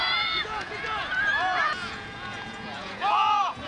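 Several voices shouting and yelling at once from spectators and players on the sidelines during a flag football play, with a loud shout about three seconds in.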